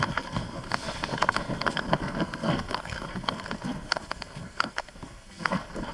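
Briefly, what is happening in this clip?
Steady rustling, rattling noise of an action camera strapped to a walking French bulldog, the mount shaking and rubbing with the dog's movement.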